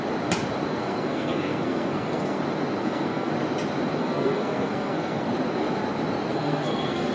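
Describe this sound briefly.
E721-1000 series electric train standing at the platform.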